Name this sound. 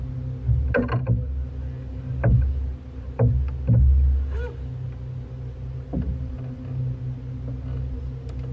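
boat deck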